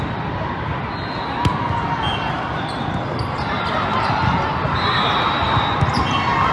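Echoing noise of a big hall full of volleyball courts: scattered thuds of volleyballs being served, hit and bounced, over the chatter of players and spectators, with short high squeals now and then.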